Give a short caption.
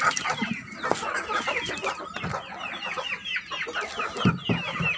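Backyard chickens clucking over a constant fast chatter of short, high chirps.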